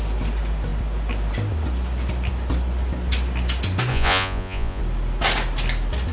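Light clicks and taps of a silicone basting brush working over cut potato fries on a foil-lined baking sheet, with two louder sharp taps near the end.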